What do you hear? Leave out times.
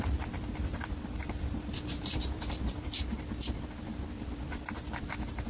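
A guinea pig chewing a snack: faint, irregular crisp crunches and clicks coming in small clusters, over a steady low hum.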